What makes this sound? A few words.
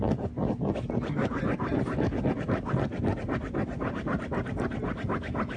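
scratching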